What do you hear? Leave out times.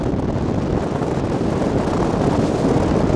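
Steady rushing noise on the deck of a ferry under way: wind buffeting the microphone over the ferry's movement through the water, even and unbroken.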